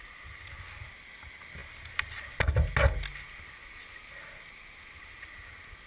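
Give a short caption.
Climbing rope and hardware being handled close to a helmet-mounted microphone: low rustling and small knocks over a faint steady whine.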